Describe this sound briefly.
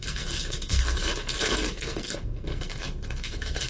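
Foil trading-card pack wrappers crinkling and tearing as they are opened by hand.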